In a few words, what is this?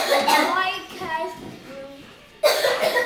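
child voice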